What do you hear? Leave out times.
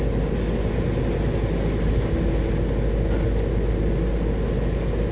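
Inside a Washington Metro Silver Line railcar: a steady low rumble with a faint even hum.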